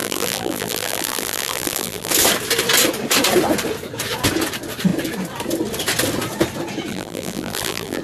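Racing pigeons cooing in the loft, with bursts of wing fluttering and knocks as one bird is caught by hand.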